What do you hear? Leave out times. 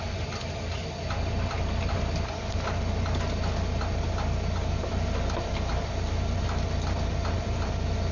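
Steady low mechanical hum with a regular ticking over it, from a running machine.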